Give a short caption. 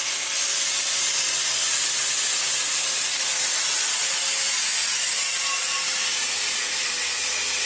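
Electric angle grinder stripping rust and paint from the steel inside of an armoured recovery vehicle's hull: a steady grinding hiss over a motor whine.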